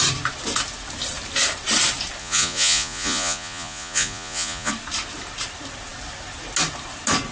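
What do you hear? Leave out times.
Metal spoon and utensil stirring and clinking against a stainless-steel pot of water as onion and leafy greens blanch, with scattered sharp knocks and scrapes over a faint steady hiss.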